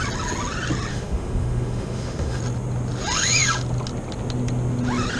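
Water swishing against a plastic kayak hull every two to three seconds, with a steady low motor-like hum that sets in about half a second in.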